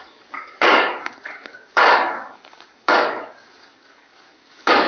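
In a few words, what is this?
hammer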